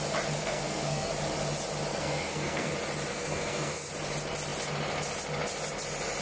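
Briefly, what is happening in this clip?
A power tool worked over wooden benches, running steadily: a continuous hiss over a low hum.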